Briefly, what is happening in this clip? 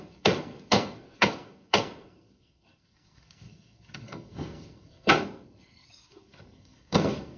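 Hard knocks and clacks of bamboo being worked on an overhead frame, irregular throughout.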